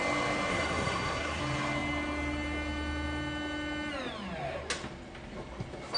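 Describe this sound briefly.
Capsule coffee machine running steadily while it dispenses into a cup.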